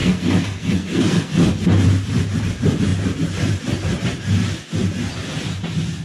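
A PVC pipe offcut being rolled and rubbed back and forth over freshly glued carpet on a board, pressing it down: an uneven scraping rumble of strokes, with a sharp knock about one and a half seconds in.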